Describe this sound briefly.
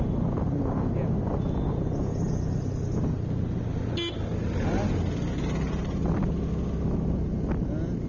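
TVS Ntorq 125 scooter's single-cylinder engine running at town speed, with steady engine hum and road noise while riding.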